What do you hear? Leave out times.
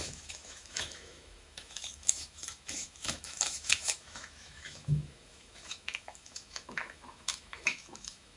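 Clear slime being squeezed out of a plastic piping bag.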